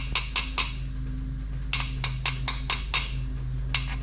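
Small hammer tapping a DOD/AFM oil-port plug down into an LS V8 engine block's lifter valley, metal on metal. It is a quick run of light taps, a pause of about a second, then another run and two last taps. This seats the plug that blocks off the DOD oil port for the AFM delete.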